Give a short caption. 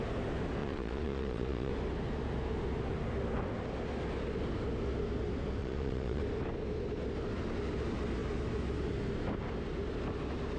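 Steady engine drone of a skydiving jump plane in flight, heard from inside the cabin, with wind rushing through the open jump door.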